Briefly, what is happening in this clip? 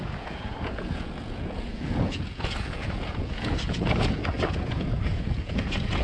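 Mountain bike running fast down a dirt trail: wind rumbling on the camera microphone and tyres rolling on dirt, with frequent clatters and knocks as the bike goes over roots and rocks.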